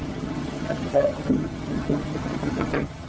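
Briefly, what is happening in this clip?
A boy crying quietly: a few short whimpers.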